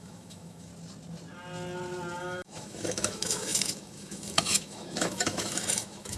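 Clattering and sharp taps as a grilled sandwich is lifted from a sandwich maker and set down on a ceramic plate, the loudest knocks between about two and four seconds after a sudden cut. Before the cut, a low steady hum with a brief humming tone lasting about a second.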